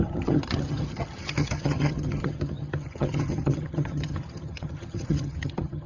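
Stiff plastic hull sheet of a Tucktec folding kayak being bent and hooked together by hand: irregular small clicks, taps and scrapes of the plastic and its fittings, with a louder knock just after the start.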